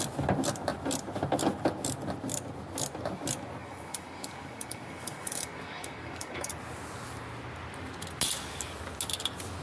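Ratchet wrench clicking in quick runs as a shipping bolt is undone from the back of a new front-loading washing machine, then slowing to a few scattered clicks, with one sharp metallic click about eight and a half seconds in.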